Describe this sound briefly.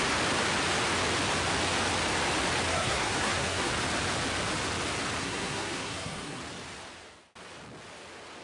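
Inside a skydiving plane's cabin: steady low drone of the propeller aircraft's engine.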